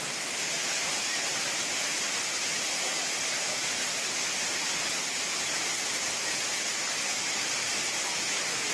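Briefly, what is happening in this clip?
Hailstorm with heavy rain, hail and rain pelting down in a loud, steady hiss that does not let up.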